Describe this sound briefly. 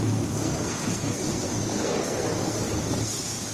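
Steel rolling mill machinery at the shear and bar cooling bed running: a steady industrial din with a low hum under a hiss, and a few faint clicks of steel bars.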